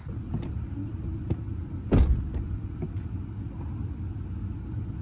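A vehicle engine running with a steady low rumble, with one loud thump about one and a half seconds in.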